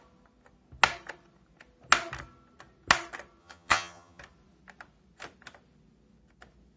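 Piano-key band selector push buttons on a 1970s Philips RH707 radio receiver being pressed one after another to switch bands: four sharp mechanical clicks about a second apart, with fainter clicks between them.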